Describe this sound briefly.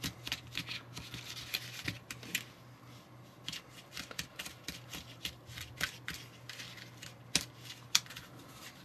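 Small plastic mixer spoon scraping and clicking against a plastic mixing tray as powdered waffle mix and water are stirred and worked into a dough: faint, irregular clicks and scrapes.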